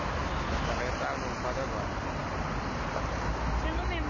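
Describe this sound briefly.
Steady city road traffic noise: cars driving through a street intersection, with faint voices in the background.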